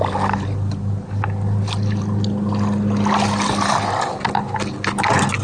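A hooked fish splashing at the water's surface while a landing net is dipped in and scooped under it, with a few sharp splashes and knocks near the end. A steady low hum runs underneath.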